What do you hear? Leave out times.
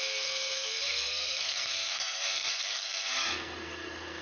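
Tesla coil with a new topload firing.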